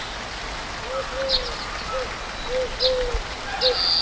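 Birds calling in the open: a short, low, arching note repeated irregularly, about twice a second, with a few higher thin chirps and one longer high whistle near the end.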